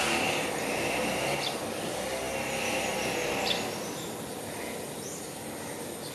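Outdoor background noise: a steady low rumble that eases off about three and a half seconds in, with a couple of short, faint high chirps.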